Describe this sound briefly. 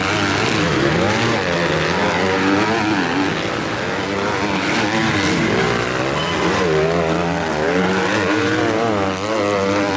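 Several motocross dirt bikes racing past one after another, their engines revving up and down over and over through a corner.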